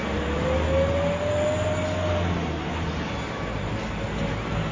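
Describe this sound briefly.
Cabin noise of a medium intercity bus driving slowly.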